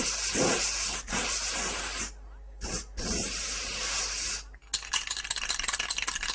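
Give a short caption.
Loud edited dance-routine soundtrack over loudspeakers: choppy bursts of harsh, static-like noise broken by short silences.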